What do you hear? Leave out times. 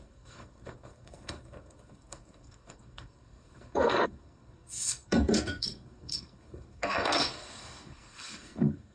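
Tableware and a cardboard pizza box being handled on a table.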